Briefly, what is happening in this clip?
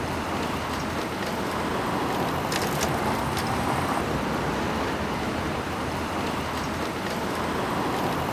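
Steady city street traffic noise, cars passing.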